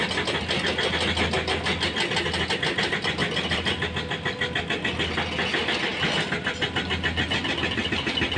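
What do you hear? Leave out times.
Komatsu PC210 hydraulic excavator's diesel engine running steadily under load as it digs and loads rock, with a fast, even engine beat throughout.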